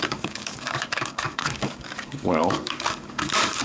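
Plastic calculator case creaking and clicking as its snap-fit clips are pried apart by hand: a run of small, irregular clicks and crackles.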